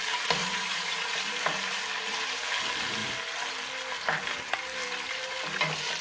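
Tomato paste frying in hot oil in a stainless steel pot, sizzling steadily while it is stirred with a wooden spoon. A few sharp knocks as the spoon hits the pot.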